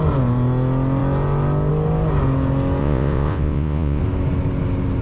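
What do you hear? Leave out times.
BMW G80 M3's twin-turbo inline-six, heard from inside the cabin, accelerating through the gears: the engine note climbs and drops back at each upshift.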